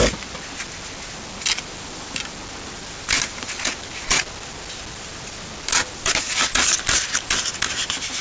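Sharp plastic clicks of DVDs being unclipped from and pressed onto the centre hubs of a multi-disc DVD case. There are a few single clicks, then a quick run of clicks near the end.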